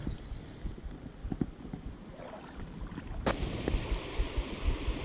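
Wind rumbling on the microphone with a short run of high chirps. A sharp click about three and a half seconds in, then the steady rush of flowing river water.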